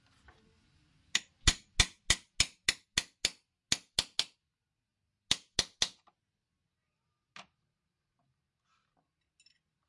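Small hammer tapping on a wooden toy ox cart: a run of about eleven quick, sharp strikes at roughly three a second, then three more after a short pause, and one faint tap later.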